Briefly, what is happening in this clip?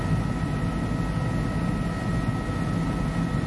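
Helicopter engine and rotor noise heard from inside the cabin in flight: a loud, steady drone with a couple of faint, constant whining tones above it.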